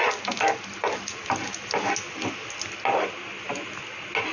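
Cashew pieces frying in ghee in a nonstick pan, stirred with a wooden spatula: irregular knocks and scrapes of the spatula against the pan over a faint sizzle.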